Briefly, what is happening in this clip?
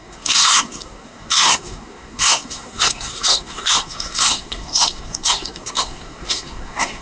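Close-up crunching of deep-fried menbosha (shrimp toast) being bitten and chewed next to the microphone.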